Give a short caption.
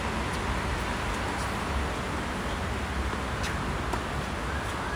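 Tennis rallies: sharp knocks of rackets hitting the ball, over a steady hum of city traffic.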